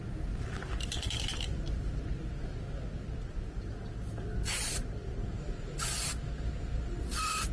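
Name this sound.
spray can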